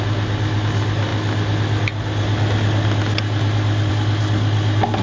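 Petrol pump running with a steady hum while fuel flows through the nozzle into a motorcycle's tank. Two short clicks come about two and three and a half seconds in.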